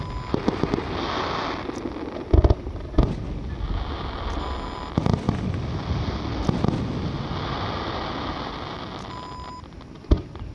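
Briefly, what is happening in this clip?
Fireworks display: shells bursting with sharp bangs at irregular intervals over a continuous rumble and crackle.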